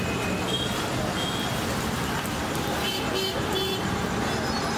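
Steady street traffic noise with several short vehicle horn toots, the clearest coming about three to four seconds in.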